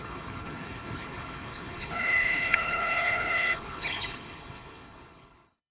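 Domestic tabby cat giving one long, steady-pitched yowl of under two seconds about one and a half seconds in, followed by a few short high squeaks.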